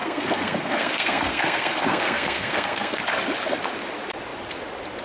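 Water splashing in a shallow stream: an iron axe slapped down into the water, then people wading and running quickly through shin-deep water.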